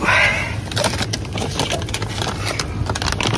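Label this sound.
plastic packaging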